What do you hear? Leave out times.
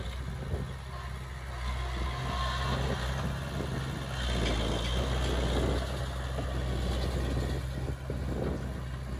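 Heavy diesel machinery engine running steadily under load.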